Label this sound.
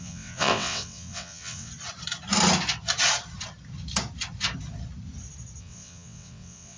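knocks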